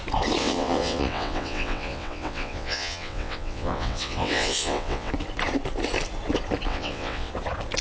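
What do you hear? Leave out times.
Close-miked eating sounds: chewing and biting on food, with a metal spoon clinking against a stainless steel bowl now and then.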